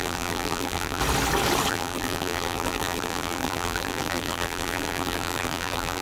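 Spiced chicken curry cooking in water in a pot on low heat, a steady hiss with fine crackling as the liquid heats toward a boil.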